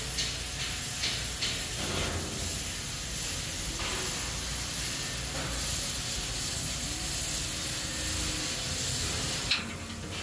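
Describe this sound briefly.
MIG welding arc burning on steel plate.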